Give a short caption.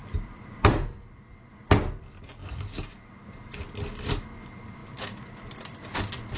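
Kitchen work: scattered sharp knocks and thuds, about a dozen loud ones and many softer ones, over a faint steady whine.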